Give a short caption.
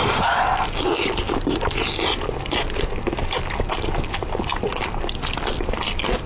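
Close-miked biting and chewing of braised pork belly rolls, with many quick, irregular mouth clicks.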